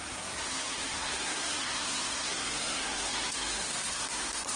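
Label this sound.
rain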